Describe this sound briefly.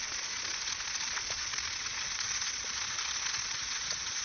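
Bone-in ribs frying in hot fat in a pan on a small camp stove: a steady sizzling hiss with scattered small pops of spatter.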